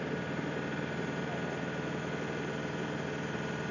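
A military bridge-carrier truck's diesel engine running steadily at idle while it drives the hydraulic launcher that moves the Rapidly Emplaced Bridge deck.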